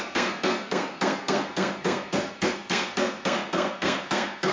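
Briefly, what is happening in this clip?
Body hammer striking the hem flange of a new steel door skin against a hand-held dolly, folding the hem seam.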